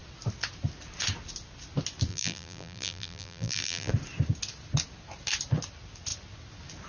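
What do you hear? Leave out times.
Foil wrapper of a Kinder Surprise chocolate egg being slowly peeled off by fingers: faint, irregular crinkles and crackles.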